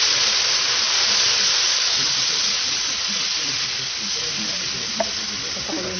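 Chicken pieces sizzling hard in a hot wok as liquid hits the pan, sending up steam. The hiss is loudest at the start and slowly dies down to a gentler sizzle, with one small click about five seconds in.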